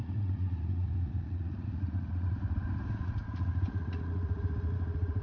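Motorcycle engines running, a loud, low, rough engine sound that holds steady throughout.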